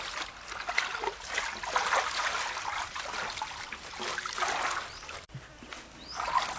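Water splashing and trickling as bunches of leafy greens are swished and lifted in a metal basin of water, in uneven little splashes. It dips briefly about five and a half seconds in.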